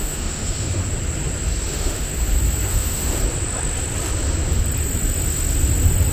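A steady high-pitched insect chorus from the summer meadow and woods, over a constant low rumble.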